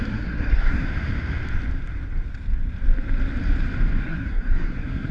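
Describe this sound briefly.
Skis hissing and scraping over cut-up packed snow on a downhill run, with wind buffeting the action camera's microphone.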